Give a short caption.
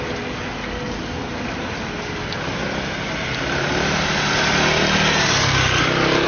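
A motor scooter riding past on a wet road.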